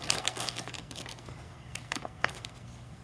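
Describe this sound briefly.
Crinkly plastic wrappers from an LOL Surprise Confetti Pop being handled and rustled, with scattered light clicks and taps.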